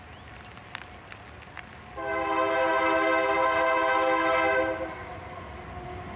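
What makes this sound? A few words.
train horn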